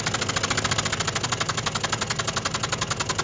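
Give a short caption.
Small double-acting oscillating-cylinder model steam engine running on compressed air: a very fast, even chuffing of air exhausting from the rocking cylinder with a hiss.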